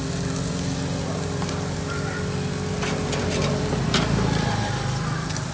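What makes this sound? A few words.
motor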